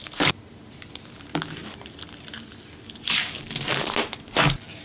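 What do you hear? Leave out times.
Thick butter slime squeezed and kneaded by hand, giving a series of separate short, sticky crackling squishes.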